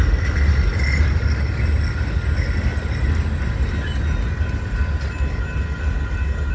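Freight train cars rolling past at close range: a steady low rumble of steel wheels on rail with a few thin, steady high tones from the wheels above it. It eases off somewhat in the second half as the last cars go by.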